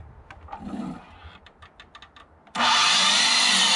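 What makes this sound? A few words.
miter saw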